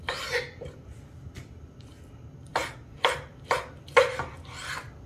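Knife slicing raw beef into thin strips on a cutting board. There is one longer cut near the start, then four quick strokes about half a second apart, and a last drawn-out cut.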